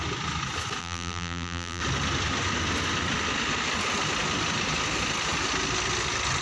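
Street traffic noise with a motor vehicle's engine running close by, a low rumble that comes in early and grows gradually louder.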